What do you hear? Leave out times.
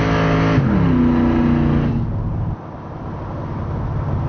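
Supercharged Chevy 350 V8 in a 1974 Mazda REPU, heard from inside the cab. It runs steadily.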